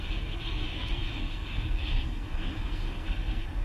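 Steady outdoor rumble and hiss: wind buffeting the microphone and traffic on the neighbouring highway bridge.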